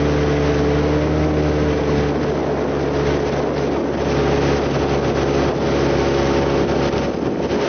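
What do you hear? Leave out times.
Motorboat engine running at a steady speed.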